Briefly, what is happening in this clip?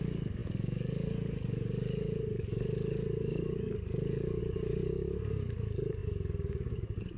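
Small pit-bike engine running steadily under way on a rough, muddy trail, with frequent knocks and rattles from the bike over the ground.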